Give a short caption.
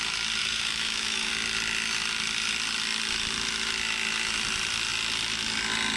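Cordless DeWalt impact wrench hammering continuously on the long bolt of a bolt-and-washer press, drawing a new rear hub bearing into its knuckle.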